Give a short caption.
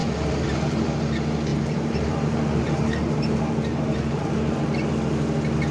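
Hira 985 combine harvester running steadily as it is driven, a constant engine drone heard from the open operator's seat, with faint rattles from the machine.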